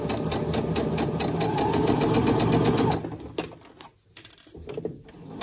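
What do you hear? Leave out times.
Electric sewing machine stitching a straight seam in two runs.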